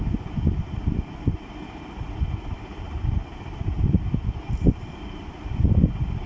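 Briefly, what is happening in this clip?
Pen drawing on paper on a desk, heard as an irregular low rumble with soft knocks and rubbing, with a few sharper taps.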